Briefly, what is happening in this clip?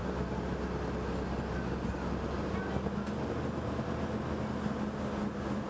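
Engine of a safari tour vehicle running steadily as it drives along, heard from on board.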